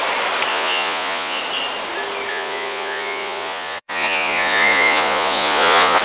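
Woodland ambience: scattered short bird chirps over a steady hiss, with a steady low hum for about a second and a half in the middle. The sound cuts out briefly a little over three and a half seconds in, and footsteps crunching on leaf litter begin near the end.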